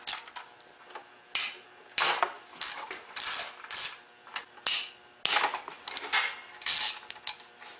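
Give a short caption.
Socket ratchet wrench clicking in quick runs of strokes, with short pauses, as the bolts holding an engine's sump cover are backed out.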